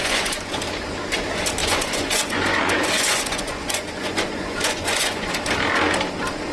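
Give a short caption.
Building-site tool noise: knocks and clatter.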